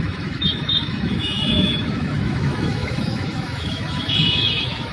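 Road traffic on a rain-wet street: a steady low rumble of passing cars and motorcycles, with two brief high-pitched tones, about one and a half seconds in and again near the end.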